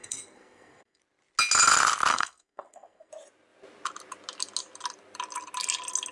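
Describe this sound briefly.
Wire whisk clicking rapidly against a glass bowl as batter is mixed.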